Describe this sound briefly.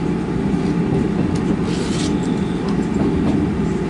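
Passenger train running at speed, heard from inside the carriage.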